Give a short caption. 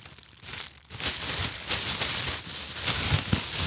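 Bags being handled and crumpled, with crisp crinkling and rustling.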